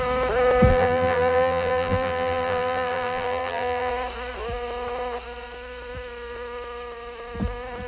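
Buzzing of a flying insect: a steady, slightly wavering drone that slides up in pitch as it restarts a few times. Several soft low thumps, the strongest about seven seconds in.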